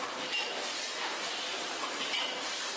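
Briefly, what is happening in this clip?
Vertical form-fill-seal granule packing machine with its weigher running.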